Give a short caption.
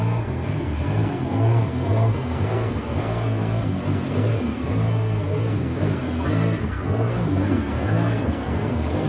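Sea-Doo jet ski engine running under throttle as the craft is stood up nose-high, with a pulsing, wavering low hum.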